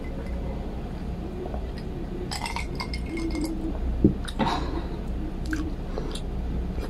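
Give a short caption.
A drinking glass clinks in small clusters with a brief thin ringing as it is lifted, drunk from and set down, among close mouth sounds of chewing and swallowing.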